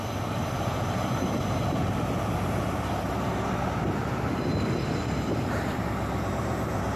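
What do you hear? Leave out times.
InterCity 125 (HST) Class 43 diesel power car pulling out along the platform, its engine running steadily and growing louder as it draws near.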